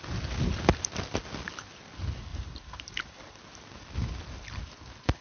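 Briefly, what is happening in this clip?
Close-up mouth sounds of chewing fried chicken. Scattered sharp clicks and crinkles come as a small plastic sauce sachet is handled and torn open.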